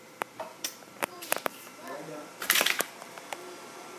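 Handling noise on a phone's microphone: a string of sharp clicks and knocks, with a louder rubbing scrape about three seconds in. Faint voices talk in the background.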